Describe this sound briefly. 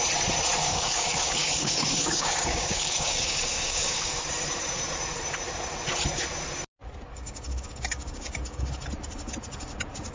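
Tap water running onto celtuce leaves in a stainless steel sink, as a steady hiss. After a cut, it gives way to a quick run of small scraping clicks as the skin is peeled off a celtuce stalk.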